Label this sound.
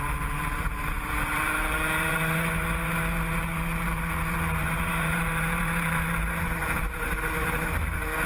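engine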